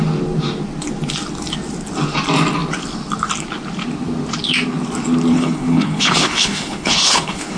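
A person chewing and biting breakfast food close to the microphone, quiet mouth sounds with a few sharp crunchy clicks in the second half.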